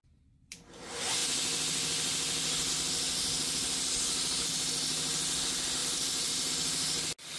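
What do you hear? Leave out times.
Belt grinder starting up.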